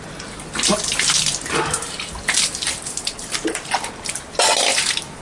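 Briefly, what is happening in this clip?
Water splashing and pouring as a man washes his face and hands, scooping water from a bucket with a small plastic mug, with a few louder splashes now and then.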